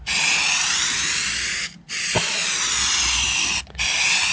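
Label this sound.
spray can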